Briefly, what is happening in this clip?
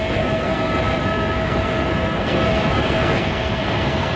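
Helicopter engine and rotor noise heard from inside the cabin in cruise flight: a loud, steady rumble with a steady high whine over it.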